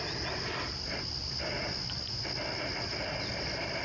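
Gas hissing from a screw-on canister camp stove's burner as it is lit, with a faint click about two seconds in. Crickets trill steadily alongside.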